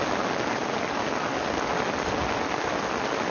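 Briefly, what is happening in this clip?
Heavy rain pouring steadily, a dense, even hiss of rain on the ground and roofs.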